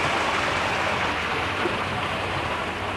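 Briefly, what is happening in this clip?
Running water rushing steadily, fading gradually as it is left behind.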